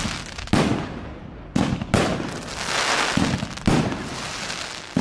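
A 259-shot Enigma 'Tears of Heaven' fireworks cake firing, about seven sharp bangs of shots breaking in the air, with crackling between them.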